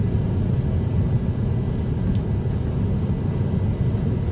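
Steady low rumble of a semi truck's diesel engine running, heard from inside the cab, with one faint click about two and a half seconds in.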